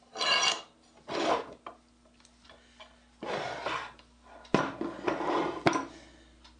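Cast swivel base of a small Japanese 4-inch bench vise being turned around by hand on its loosened mount, metal scraping and clattering in several short bursts. Two sharp knocks come in the second half as the vise is handled and set on a wooden bench.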